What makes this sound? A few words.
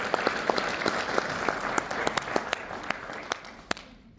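applause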